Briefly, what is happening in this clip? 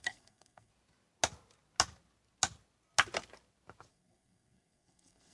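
Fixed-blade hunting knife with a Böhler N690 steel blade chopping through a thin branch on a wooden tree stump.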